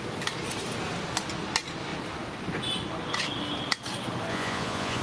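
Metal serving vessels and a scoop clinking and knocking about five times while rice is served from a large pot, one clink ringing briefly about two and a half seconds in, over a steady hum of roadside traffic.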